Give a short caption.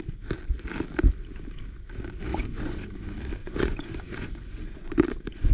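Muffled low rumble with many scattered sharp clicks and crackles, a few of them louder.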